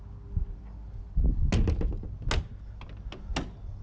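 Motorhome's exterior generator-bay door being shut with a thud about one and a half seconds in, followed by a few sharp clicks and knocks.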